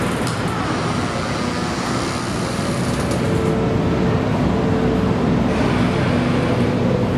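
Steady rumbling background noise of a busy metro station entrance hall, with faint short hum tones now and then in the middle.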